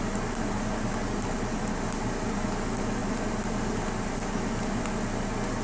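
Steady room hum and hiss with faint, short high-pitched ticks at irregular intervals, about one or two a second.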